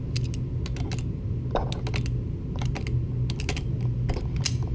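Locking pliers and a screwdriver clicking and tapping against a steel sensor bracket and its small screws and nuts: an irregular run of short, sharp metallic clicks, the loudest a little before the end.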